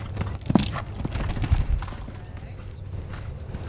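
Horse cantering on the sand footing of an arena, its hoofbeats thudding irregularly, with two louder thumps in the first two seconds.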